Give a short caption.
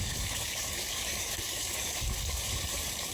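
Garden koi pond water trickling and splashing steadily, with irregular low rumbles underneath.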